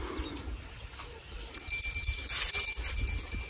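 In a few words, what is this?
insect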